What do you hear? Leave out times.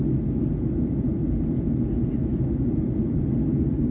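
Steady low rumble inside the cabin of a Boeing 737-900ER during its climb after takeoff: the CFM56-7B engines and rushing airflow, heard from a window seat behind the wing.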